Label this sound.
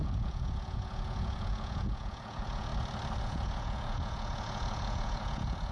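tractor engine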